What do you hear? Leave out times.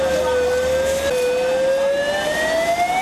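Fire truck siren wailing in slow sweeps.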